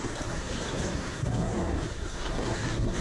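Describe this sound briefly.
Wind buffeting the microphone over water sloshing and splashing against a kayak's bow as it is paddled through choppy water, with irregular surges as the strokes and waves hit.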